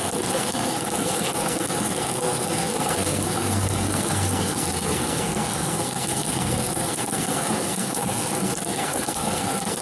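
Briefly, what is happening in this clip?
Steady heavy rain falling, with scattered sharper drop impacts.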